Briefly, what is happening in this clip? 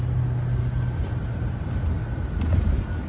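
City bus #184 of Honolulu's The Bus under way, heard from inside.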